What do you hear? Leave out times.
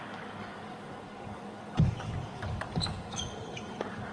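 Table tennis ball clicking sharply off the paddles and table in a doubles rally.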